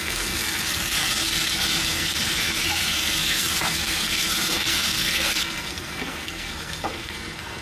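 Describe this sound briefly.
Chopped red peppers and tomatoes sizzling in oil in a frying pan, with the clicks and scrapes of a wooden spatula stirring them.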